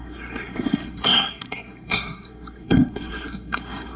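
Metal spoon clinking against ceramic bowls, three sharp clinks about a second apart, the last a duller, heavier knock.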